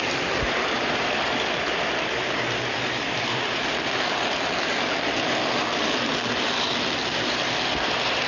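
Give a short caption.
O gauge model passenger train running on Lionel track: a steady whir of motors and wheels with a low hum underneath, swelling and easing gently as the cars pass close.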